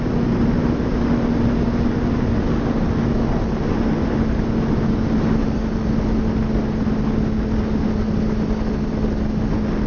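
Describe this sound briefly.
Suzuki GSR600 naked bike's inline-four engine running at road speed, heard from the rider's position with wind rushing over the microphone.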